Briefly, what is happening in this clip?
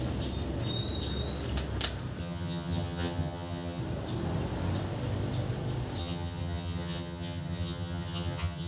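Thin plastic mushroom fruiting bags crinkling and rustling as they are handled and tied shut with rubber bands.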